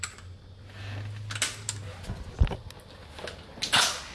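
Handling noise from a cordless drill fitted with a long extension bit: scattered light clicks and knocks as it is lined up on a bracket screw under a sink cabinet, with a louder brushing knock near the end.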